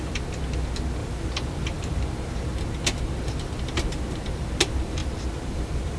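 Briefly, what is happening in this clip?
Metal levers and cam of a Dual 1228 turntable's changer mechanism clicking as they are worked by hand while trying to free the locked mechanism.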